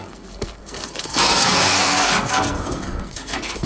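A chimney brush scraping inside a metal stovepipe: a short rasp at the start, then a louder scrape lasting about a second, with faint clicks between.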